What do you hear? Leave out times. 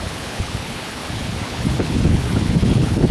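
Wind blowing across the camera microphone: a steady hiss.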